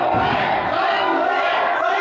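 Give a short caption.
Crowd of wrestling spectators shouting and yelling, many voices overlapping without a break.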